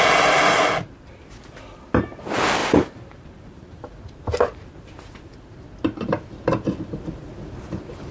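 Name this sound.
blowtorch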